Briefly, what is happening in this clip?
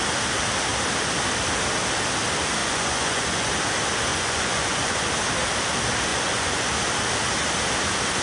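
Tall mountain waterfall: a steady, even rush of falling water.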